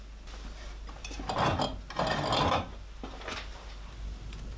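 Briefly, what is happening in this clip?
Handling sounds on a wooden workbench.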